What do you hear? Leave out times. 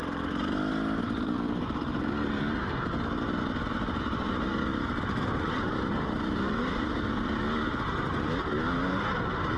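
KTM EXC 300 two-stroke dirt bike engine, fitted with a SmartCarb 2 carburettor, revving hard under load as the bike is ridden around a motocross track. The pitch climbs again and again, each run cut off and restarting lower as the rider shifts up or rolls off the throttle.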